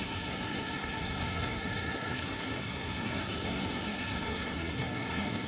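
Packed volleyball arena crowd making a loud, steady din while the opposing player prepares to serve, with held high tones running through the noise.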